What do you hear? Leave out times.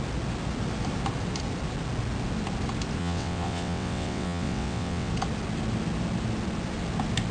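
Scattered light clicks of game controller buttons being pressed.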